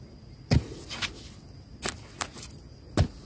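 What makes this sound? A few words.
snapping twigs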